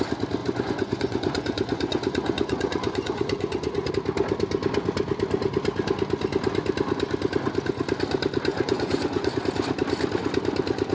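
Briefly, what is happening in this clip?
Concrete mixer's engine running steadily with a fast, even beat.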